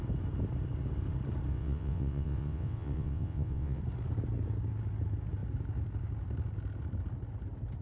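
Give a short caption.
Small off-road farm vehicle's engine running steadily as it drives over rough pasture.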